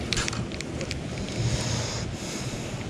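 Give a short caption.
Wind buffeting the microphone as a steady low rumble, with a few light clicks and rustles from handling a spinning rod and reel in a kayak.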